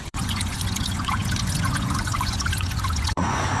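Water trickling steadily into a small garden pond, a continuous patter of small splashes that stops abruptly shortly before the end.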